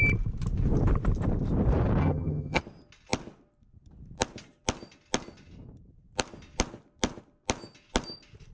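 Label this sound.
gunshot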